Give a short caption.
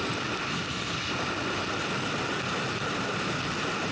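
Onboard sound of a motorcycle cruising at highway speed, around 80 to 100 km/h: a steady engine drone mixed with wind rush.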